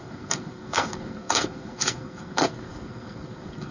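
A deck of oracle cards shuffled by hand: six sharp slaps of the cards, about two a second, then they stop.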